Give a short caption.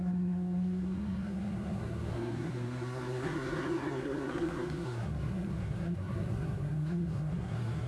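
Small-block Chevy V8 of a square-body Chevy C10 drift truck revving hard.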